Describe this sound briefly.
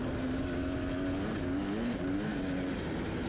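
Dirt bike engine heard from on board, its revs rising and falling again and again as the rider works the throttle and changes gear over rough, rocky trail, with a constant noise of wind and terrain.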